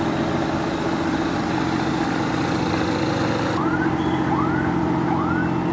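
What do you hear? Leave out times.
Boat diesel engines running with a steady hum, the engine tone changing abruptly several times.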